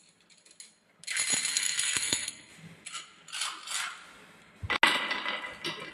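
Small glossy balls clattering and rattling on a wooden wavy-track marble run. The clatter comes in a burst about a second in, with a few sharp knocks, then softer rattles. A denser stretch of clatter starts abruptly near the end.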